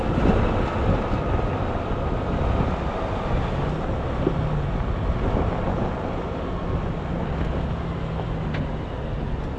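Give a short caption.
Wind buffeting the microphone, with a low steady hum underneath.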